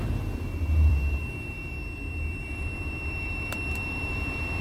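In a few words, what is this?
truck engine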